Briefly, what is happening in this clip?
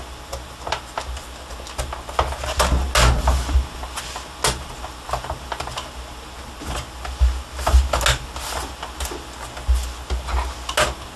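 Scattered plastic clicks and taps from a Dell Latitude D610 laptop as the bezel strip above its keyboard is pressed and snapped into place, with fingers pressing on the keys; a few sharper snaps stand out.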